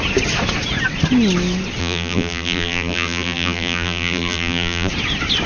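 A large flock of broiler chickens peeping and chirping, many overlapping high calls at once in a steady chorus, with one lower call about a second in.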